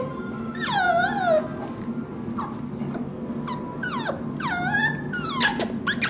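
Jack Russell Terrier puppy whining: a series of high, wavering cries, the longest about half a second in and again about four and a half seconds in, with shorter ones between. A few sharp clicks come near the end.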